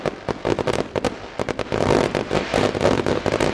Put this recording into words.
FireWorks in Normandy, Zoom F3 and two Rode NT55